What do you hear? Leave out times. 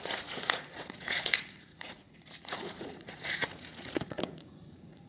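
Clear plastic wrapping being crinkled and torn off bars by hand, in irregular bursts.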